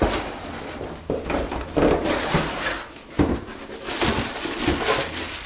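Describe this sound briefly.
Cardboard packaging being handled: an inner cardboard tray slid and set down on the shipping box, with rustling, scraping and a few sharp knocks.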